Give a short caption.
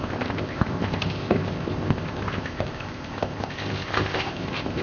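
Water lapping and splashing against a fishing kayak's hull, with many small irregular ticks and splashes and light wind on the microphone.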